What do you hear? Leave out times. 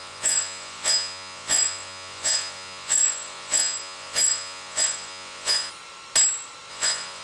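Hand hammer striking a red-hot steel spear head on a round steel block anvil. A few scattered blows come first.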